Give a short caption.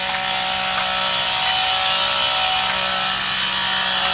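An engine running steadily.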